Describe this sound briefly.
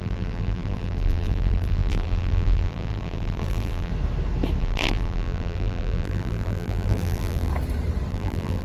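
Steady low road and engine rumble heard from inside a moving vehicle at highway speed.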